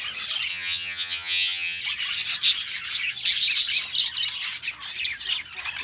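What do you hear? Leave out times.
A flock of budgerigars chirping and chattering together: a continuous, busy mix of high warbling and sharper squawks, swelling louder in several spells.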